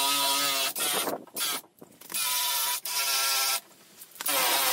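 Power drill spinning a wire brush in repeated bursts of about a second, a steady whine with short pauses between, scrubbing rust and cracked paint back to bare metal.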